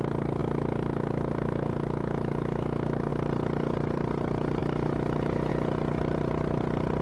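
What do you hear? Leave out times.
Honda H'ness CB350's 348 cc air-cooled single-cylinder engine running steadily at highway speed.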